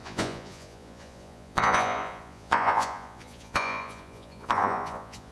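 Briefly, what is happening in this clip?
Kitchen handling noises: a ceramic bowl covered in cling film being taken from the fridge, set down on a granite countertop and picked up again, with about a dozen sharp knocks, clinks and clatters at irregular intervals, some ringing briefly.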